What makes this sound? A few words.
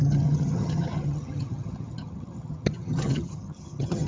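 car interior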